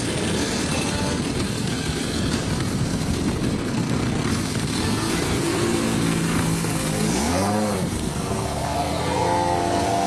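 Radio-controlled aerobatic model airplane's engine and propeller running loud and steady through a takeoff run and climb; the engine note sweeps up and back down sharply once, about two-thirds of the way through.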